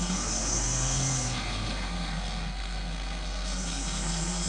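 Micromotor spinning a sharpening disk while a steel engraving graver is ground against it to finish its working edges: a steady running noise with a stronger grinding hiss in two passes, one lasting about a second and a half at the start and another from about four seconds in.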